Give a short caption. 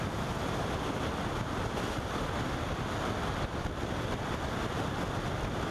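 Steady loud wind rush on a motorcycle rider's helmet camera at highway speed, with the motorcycle's engine and tyre noise blended underneath.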